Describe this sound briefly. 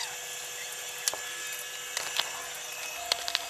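Metal clinks and taps of wheel nuts and a cross-shaped lug wrench as a trike wheel is mounted and its nuts are tightened by hand.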